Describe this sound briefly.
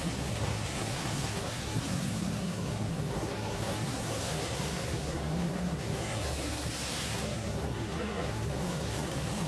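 Pilot boat's engines running with a steady drone, under rushing water and spray along the hull and wind noise on the microphone in rough seas.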